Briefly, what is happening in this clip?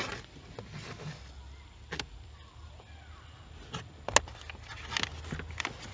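Hands working a thin cable behind a car's dashboard trim panels: scattered sharp plastic clicks and knocks with bursts of rustling and scraping.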